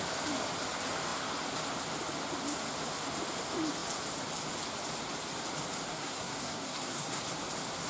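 Steady rain falling on leaves and pavement, with a few short, low pigeon coos in the first half.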